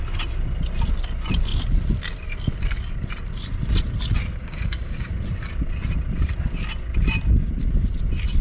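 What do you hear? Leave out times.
Small pointing trowels scraping lime mortar out of the joints of a granite stone wall, in many short irregular strokes, over a low rumble of wind on the microphone.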